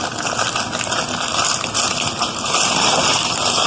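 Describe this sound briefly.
Plastic icing bag crinkling and rustling as it is handled and squeezed.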